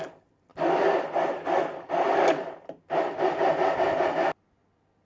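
Braun immersion blender running in a plastic jug, chopping cooked onion and meat juices into a sauce. It runs in three bursts with brief pauses between them and cuts off suddenly about four and a half seconds in.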